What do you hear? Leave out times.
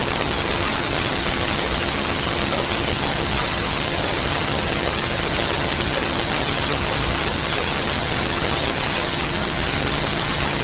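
Loud, steady static-like hiss that does not change.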